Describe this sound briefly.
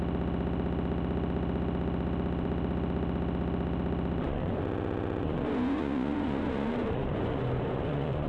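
Yamaha YZ250 two-stroke dirt bike engine revving hard as it is ridden along a rough trail, its pitch rising and falling with the throttle, loud and distorted on a helmet-mounted camera.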